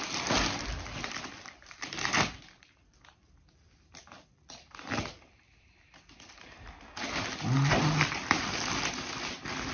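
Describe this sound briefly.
Plastic packaging wrap crinkling and rustling as it is handled and pulled off a bag.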